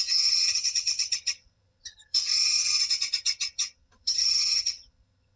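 Helmeted guinea fowl calling: repeated bouts of rapid, chattering pulses, each bout a second or two long, separated by short pauses.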